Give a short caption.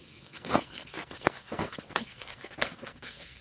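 Paper masking-tape shell being sliced with a snap-off utility knife and peeled away from a foam seat, giving irregular crackling and tearing of the tape.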